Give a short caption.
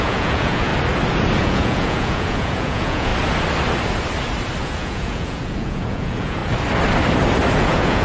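Sea waves breaking and washing back.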